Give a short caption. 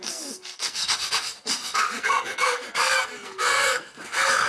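A young man's exaggerated mock sex noise.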